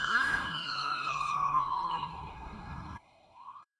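Emergency vehicle siren wailing, its pitch falling slowly over about three seconds before it is cut off suddenly. A faint rise in pitch follows near the end.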